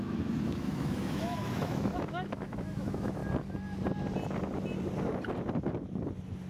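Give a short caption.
Car engines revving and tyres squealing as cars skid, over dense steady traffic noise.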